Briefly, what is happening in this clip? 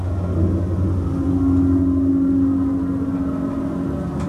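Montgomery dry-type hydraulic elevator carrying its car up one floor, heard from inside the cab.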